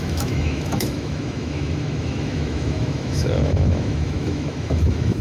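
Steady low workshop background rumble with a few light clicks, the sharpest about a second in, as the removed boost control solenoid's coil and housing are handled.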